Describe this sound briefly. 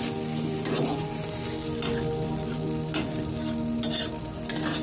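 A flat metal spatula stirs and scrapes thick mashed yardlong-bean paste around a black iron kadai, with irregular scrapes and taps against the pan. The paste sizzles softly in mustard oil as it is fried until its water dries off.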